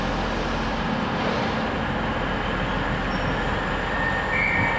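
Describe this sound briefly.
LNER Intercity 225 passenger train running along the rails: a steady rumble of wheels on track.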